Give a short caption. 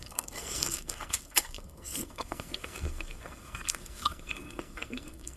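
Biting and chewing corn on the cob coated in Alfredo sauce: a run of irregular, crisp crunches and chewing clicks.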